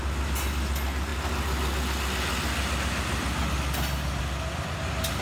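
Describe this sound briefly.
Pakistan Railways ZCU-30 diesel-electric locomotive running past at low speed as it enters the station, its engine a loud, steady low rumble.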